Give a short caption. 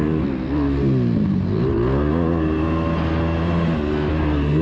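KTM 350 EXC-F's single-cylinder four-stroke engine being ridden hard, revving up and dropping off again and again as the throttle is worked through gears, jumps and turns.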